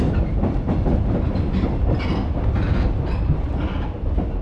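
Electric commuter train running along jointed track and over points: a steady low rumble with irregular clatter of the wheels over rail joints, heard from inside the driver's cab.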